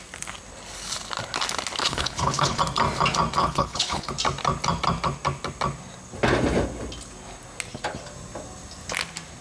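Plastic coffee sachets crinkling and being torn open and shaken out over a cup, in quick runs of small crackles. A denser rhythmic stretch of crackling falls in the middle, and one louder rasp comes about six seconds in.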